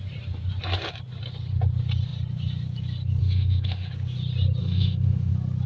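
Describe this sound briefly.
Hands pressing and scraping loose potting soil in a plastic nursery pot: a few short, crunchy scrapes over a steady low hum.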